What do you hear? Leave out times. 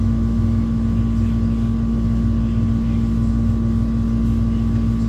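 Steady mechanical room hum with a constant low tone, with faint rubbing of a whiteboard eraser across the board.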